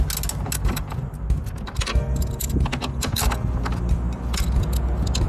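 Metal hand tools and parts clinking and tapping against each other in quick, irregular strokes, over a steady low hum.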